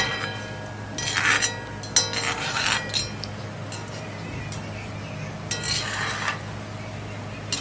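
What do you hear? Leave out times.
A perforated metal skimmer clinks and scrapes against a wok as it turns fritters frying in oil.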